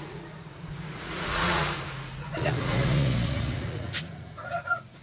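Road vehicles passing one after another, each swelling up and fading away over a low engine hum, with a single sharp click about four seconds in.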